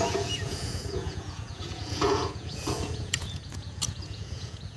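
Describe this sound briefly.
Plastic bottles clicking and knocking, with light water sloshing, as baited bottle hook traps are handled and set in shallow water, over a low steady rumble. A few short distant calls come through.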